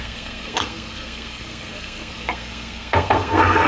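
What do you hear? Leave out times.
Pieces of beef rib sizzling as they fry in a pan, with a spoon stirring and clicking against the pan now and then.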